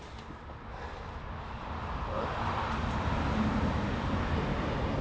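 Train passing close by on the railway track, a rumbling rush of wheels on rail that grows steadily louder.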